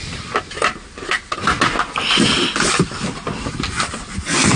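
Handling noise: a refractor telescope tube being shifted in its cardboard packaging, with scattered light knocks and short rustles of cardboard.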